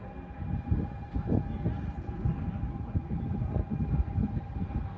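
Railway station platform with a train in the station: a steady high ringing tone, the platform departure bell, sounds over an uneven low rumble.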